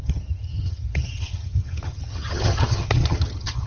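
Scattered small clicks and scrapes of dry soil and pebbles being moved by a small child's hand, over a low rumble.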